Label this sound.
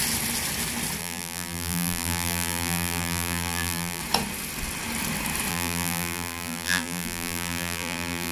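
food preparation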